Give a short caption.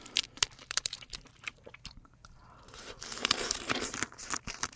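A person biting and chewing spicy shell-on crab close to the microphone.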